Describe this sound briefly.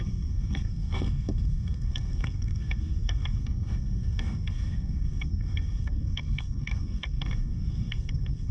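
A nekojasuri cat grooming brush being stroked over a cat's fur, giving many short scratchy clicks at an irregular pace, over a steady low rumble.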